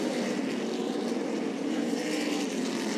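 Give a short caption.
A field of stock car V8 engines running at racing speed, the engine pitch wavering up and down as the cars go through the corners.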